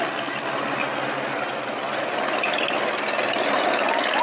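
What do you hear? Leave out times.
Helicopter flying overhead.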